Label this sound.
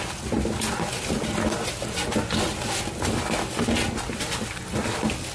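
spatula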